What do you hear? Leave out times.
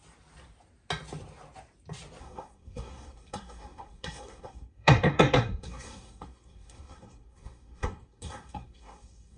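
Wooden spoon stirring seasoned meat and chicken in a large pot, with irregular scrapes and knocks against the pot.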